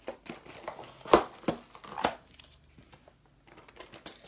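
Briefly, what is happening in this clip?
Toy packaging handled and opened by hand: cardboard box and plastic crinkling and rustling, with scattered sharp clicks and a few knocks.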